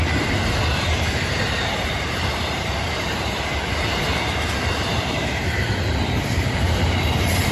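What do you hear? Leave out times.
Florida East Coast Railway freight train's intermodal cars, trailers on flatcars and double-stacked containers, rolling past: a steady low rumble of steel wheels on rail.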